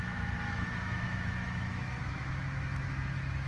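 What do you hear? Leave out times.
Truck-mounted crane's engine running steadily with a low drone while it lifts a precast concrete foundation panel.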